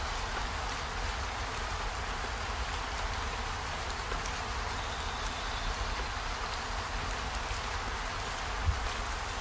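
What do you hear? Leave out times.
Steady rainfall ambience, an even patter of rain.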